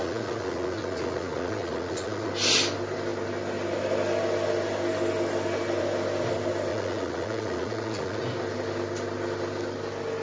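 Zoppas PMV1208B front-loading washing machine in its spin cycle: a steady motor hum and whine as the drum spins, with a brief hiss about two and a half seconds in.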